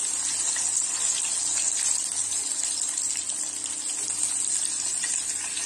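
Hot oil sizzling and crackling steadily as batter-coated anchovy fish deep-fry in a kadai. The fish is taken to be crisp and done once this oil noise dies down.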